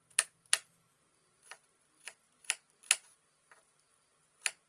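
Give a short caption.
Kitchen knife chopping red onion on a wooden cutting board.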